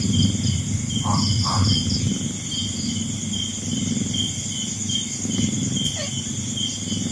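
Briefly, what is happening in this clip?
Night-time crickets chirping.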